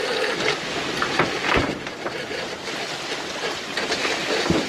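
Steady rush of wind and sea around a small sailboat under way, with a few short knocks about one and a half and four and a half seconds in.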